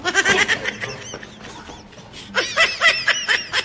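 Laughter in two bursts: one in the first second, then a run of quick, high-pitched ha-ha-ha pulses starting about two and a half seconds in.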